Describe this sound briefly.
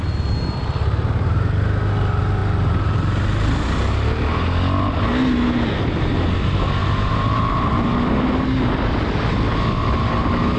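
KTM Duke 390's single-cylinder engine accelerating hard through the gears.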